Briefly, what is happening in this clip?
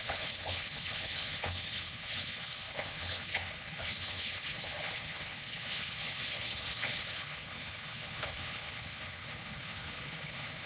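Sliced chicken breast and onions frying in a stone-coated wok, sizzling steadily. A wooden spatula scrapes and taps against the pan as it stirs.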